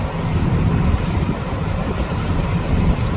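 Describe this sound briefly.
Storm-force nor'easter wind buffeting the microphone in gusts, a heavy, constant low rumble, over the steady wash of heavy surf.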